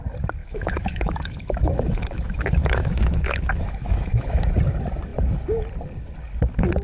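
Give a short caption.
Underwater sound picked up by a submerged GoPro: muffled low rumbling and gurgling of churned water and rising bubbles, with scattered knocks.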